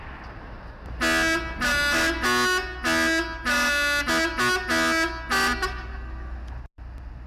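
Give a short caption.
A steady low rumble with outdoor background noise.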